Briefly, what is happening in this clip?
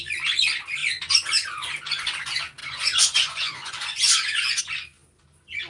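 A flock of budgerigars chattering and squawking, with many calls overlapping.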